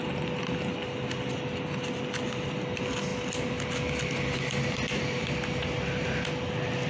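Handmade card-paper lapbook flaps being folded and handled, making faint rustles and scattered light clicks over a faint steady hum.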